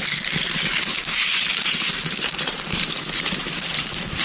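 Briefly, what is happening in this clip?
Birch-bark tinder and small kindling faintly crackling and crinkling as a small campfire catches.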